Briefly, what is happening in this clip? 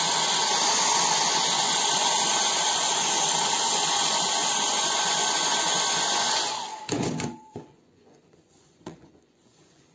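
Handheld hair dryer running, a steady rush of air with a thin motor whine.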